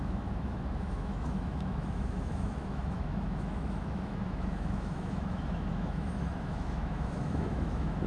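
The diesel engines of the thousand-foot Great Lakes freighter Paul R. Tregurtha running as it passes, a steady low drone.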